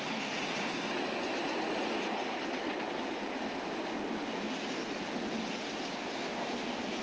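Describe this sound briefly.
Diesel locomotive hauling a train of loaded oil tank wagons passing close by, its engine giving a steady low hum over the noise of the wagons' wheels on the rails.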